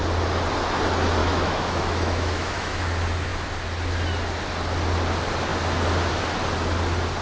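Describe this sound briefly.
Recorded ocean waves washing in a continuous surf hiss that swells and recedes.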